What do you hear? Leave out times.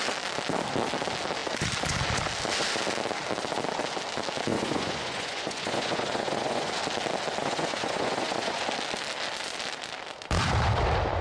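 A 'bolognese'-style ground fireworks battery going off: a dense, continuous rattle of rapid firecracker bangs like machine-gun fire.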